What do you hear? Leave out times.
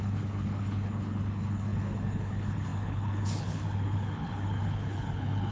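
Electric passenger trains at a station platform: a steady low hum throughout.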